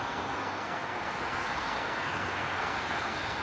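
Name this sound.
jet engine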